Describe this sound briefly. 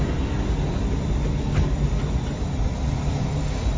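A steady low rumble of running bakery machinery.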